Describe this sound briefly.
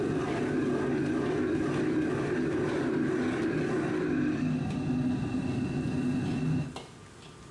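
Food sizzling in a wok over a commercial wok burner, with a metal ladle scraping and clanking against the wok as it is stirred.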